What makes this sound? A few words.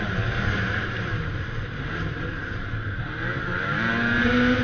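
snow vehicle engine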